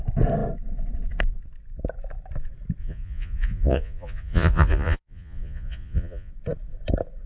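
Underwater handling noise of spearfishing gear heard through an action-camera housing: a string of sharp clicks and knocks from hands on the spear shaft and a wooden speargun, over a low water rumble, as a speared mangrove snapper is brained. Two longer rushing sounds come near the start and near the end, and the sound drops out completely for a moment just past halfway.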